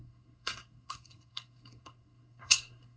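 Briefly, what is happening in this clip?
Hard plastic action-figure parts clicking and snapping as a Zord toy is handled and transformed. There are several sharp clicks.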